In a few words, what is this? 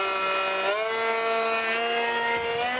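RC plane motor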